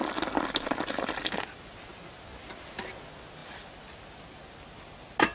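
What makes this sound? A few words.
pouring water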